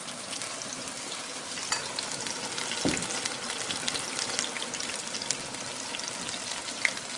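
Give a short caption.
Spinach and potato pakoras deep-frying in hot oil: a steady sizzle with fine crackling throughout.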